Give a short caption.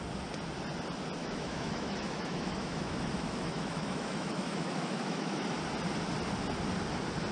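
Fast, glacial-fed creek rushing over boulders: a steady whitewater rush.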